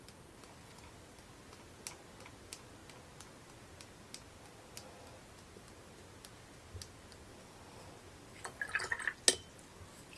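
Sparse, light ticks and taps of a watercolour brush working wet paint on paper, then a short cluster of louder clicks and rustling near the end as brushes are handled on the table, with one sharp click among them.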